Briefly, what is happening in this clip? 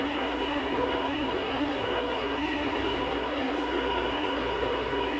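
Telephone line held open with no one speaking: a steady electrical hum of several constant tones over line hiss.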